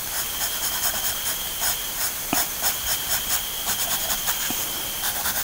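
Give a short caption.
Graphite pencil scratching on drawing paper in quick, short hatching strokes, faint and close. A faint high steady whine comes and goes in the background.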